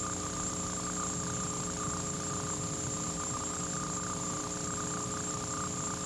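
Steady, loud hiss of a blank stretch of old VHS videotape, with a high whine and a few lower steady hum tones running through it.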